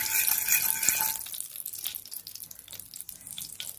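Curry powder sizzling in hot oil in a pot, burning the curry. It is loud for about the first second and a half, then settles to a quieter crackle.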